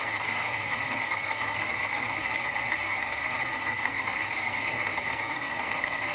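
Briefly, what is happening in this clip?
Deuron electric mixer grinder running at full speed with its small dry-grinding jar, pulverising dried beetroot pieces into powder.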